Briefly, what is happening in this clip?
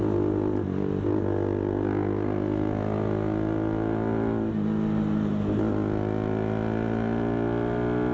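Bajaj 200 cc single-cylinder engine of an AS200 converted to NS200, through a loud aftermarket SC Project-style full-system exhaust, pulling through the gears. The pitch climbs, drops at each shift and climbs again several times.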